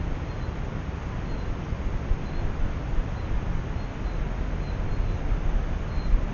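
Steady outdoor background hiss over a low rumble that swells a few times, with faint, short, high chirps every second or so.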